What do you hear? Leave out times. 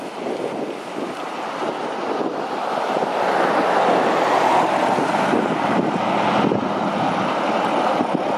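Road train's diesel prime mover pulling a loaded B-double through a turn.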